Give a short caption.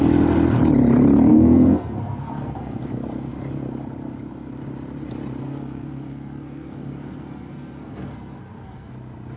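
A KTM 500 EXC-F dirt bike's single-cylinder four-stroke engine pulls hard under throttle.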